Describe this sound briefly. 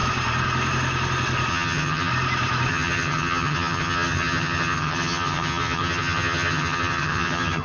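Honda CB750's air-cooled inline-four engine idling and ticking over at low speed, with slight rises and falls in revs.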